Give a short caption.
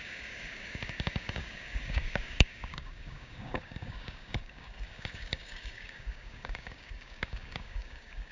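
Steady rush of a small stream pouring over a culvert spillway, with irregular splashes, sloshes and sharp knocks as a wooden dip net is swept through the shallow water and handled.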